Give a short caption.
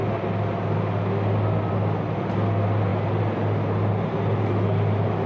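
Steady, even background noise with a constant low hum, unchanging throughout and with no speech.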